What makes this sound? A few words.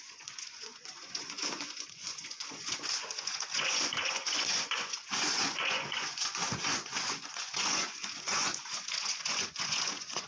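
plastic bag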